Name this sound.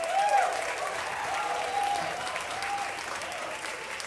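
audience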